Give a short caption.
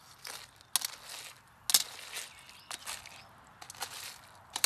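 Boiled crawfish being stirred and scooped down in a boil pot: irregular sharp clicks and clatter of shells and the scoop.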